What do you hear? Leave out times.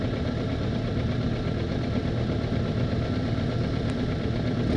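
Motorcycle engines idling steadily in a group of stopped bikes, a continuous even running sound with no revving.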